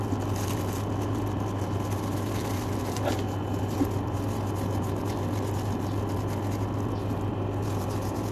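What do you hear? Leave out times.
Soft, scattered rubbing and light taps of paint being worked onto a leather bag, over a steady low hum.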